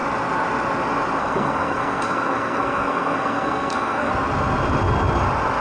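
Mazak CNC lathe running with a steady machine hum while its tool-setter probe arm swings down into place, with a faint click about two seconds in and another about four seconds in. About four and a half seconds in, a low rumble joins as the turret moves the boring bar toward the probe.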